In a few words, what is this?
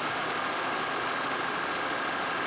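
diesel engine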